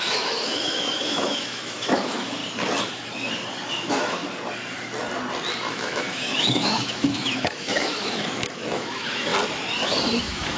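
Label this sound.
RC monster truck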